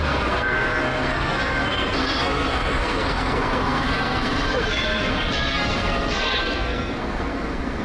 Ascolto il tuo cuore, città. I listen to your heart, city. Several chapters **SCROLL DOWN FOR ALL RECORDINGS ** - Sunday walk with ice cream and bells in the time of COVID19 Soundwalk
"Sunday walk with ice cream and bells in the time of COVID19" Soundwalk
Chapter XCIII of Ascolto il tuo cuore, città. I listen to your heart, city
Sunday, May 31st 2020. San Salvario district Turin, walk to a borderline “far” destination. One way trip eighty-two days after (but day twenty-eight of Phase II and day fifteen of Phase IIB and day nine of Phase IIC) of emergency disposition due to the epidemic of COVID19.
Start at 11:42 a.m. end at 00:18 p.m. duration of recording 26'10''
The entire path is associated with a synchronized GPS track recorded in the (kmz, kml, gpx) files downloadable here:
Piemonte, Italia, 31 May 2020, 11:42